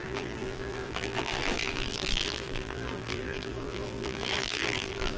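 Wreath-making materials being handled: irregular crinkling, light clicks and taps, busiest about two seconds in and again near the end.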